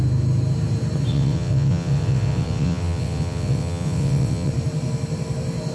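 Steady low rumbling hum of a running machine, with faint steady high-pitched tones above it.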